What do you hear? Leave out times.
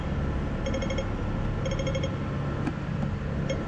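Hong Kong pedestrian crossing audible signal.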